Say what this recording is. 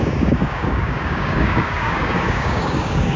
Sound effects > Vehicles
Sun Dec 21 2025 (12)
car, highway, road